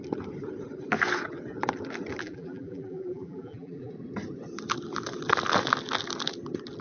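Hands crushing and crumbling chunks of slightly damp pure cement, which crunch and break up into powder in several short bursts. The busiest crumbling comes from about four and a half to six seconds in, over a steady low hum in the background.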